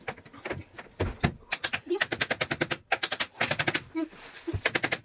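Plastic panels and connector pieces of a DIY cube shoe rack clicking and clattering as they are handled and fitted together, with quick rattling runs of clicks in the middle.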